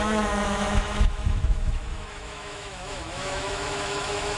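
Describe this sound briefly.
DJI Mavic 2 Zoom quadcopter's propellers giving a steady, many-toned whine while it hovers low, with small shifts in pitch.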